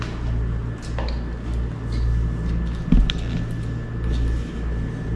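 A kitten's claws scratching and pawing at a rough wooden table leg: faint, short scratches over a steady low hum, with a single thump about three seconds in.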